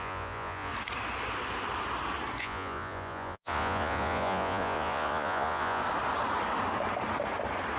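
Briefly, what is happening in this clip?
Road traffic noise from cars and trucks on a multi-lane road, a steady rush with a low rumble underneath.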